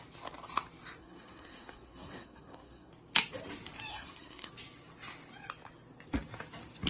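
Hyacinth macaw's beak tapping and scraping on a plastic peanut-jar lid. There are a few sharp clicks, the loudest about three seconds in and a pair near the end.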